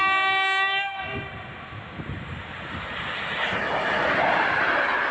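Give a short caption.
Electric locomotive with passenger coaches passing at speed.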